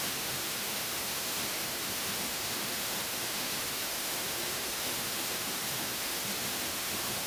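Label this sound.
waterfall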